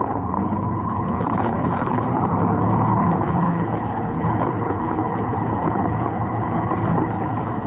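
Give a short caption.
ATV engine running low and quiet.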